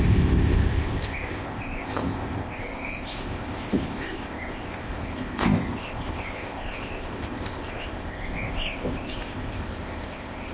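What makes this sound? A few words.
outdoor ambience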